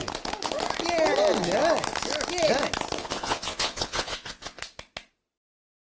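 Clapping with short high cheering voices, the claps thinning out and the whole sound stopping about four and a half seconds in.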